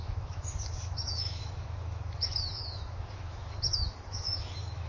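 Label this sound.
bird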